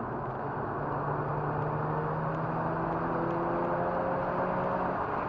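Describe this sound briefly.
Mazda RX-8's twin-rotor Wankel rotary engine running hard on a race track.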